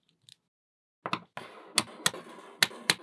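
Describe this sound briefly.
Small magnetic balls clicking and snapping together as a slab of them is built up and pressed into place: quick runs of sharp clicks with a light rattle between them.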